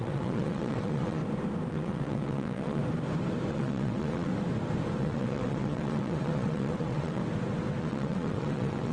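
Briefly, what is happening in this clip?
Interior running noise of a Sydney Trains A set Waratah double-deck electric train travelling at speed: an even, steady rumble with a faint steady whine over it.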